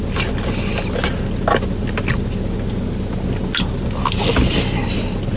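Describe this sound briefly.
A person eating French fries from a cardboard carton: faint chewing and small clicks.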